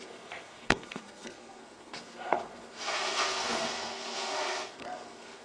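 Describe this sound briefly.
Handling noise on a wooden tabletop: a few sharp clicks and knocks.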